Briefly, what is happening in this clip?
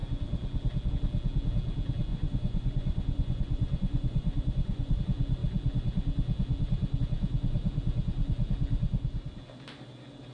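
Evergo "Banana Fan" ceiling fan running.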